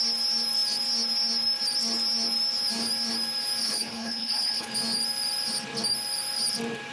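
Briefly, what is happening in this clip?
Manual lathe running while a carbide form tool cuts an RTJ ring groove in Inconel: a steady, high-pitched whine from the cut over several steady lower machine tones.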